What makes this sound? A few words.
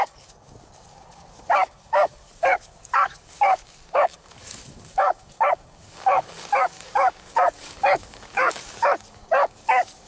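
beagle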